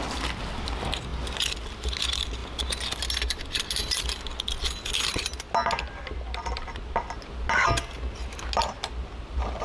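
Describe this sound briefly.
Metal measuring spoons and small glass spice jars clinking and tapping against a stainless steel mixing bowl as dry ingredients are measured out, with scattered clicks and scrapes.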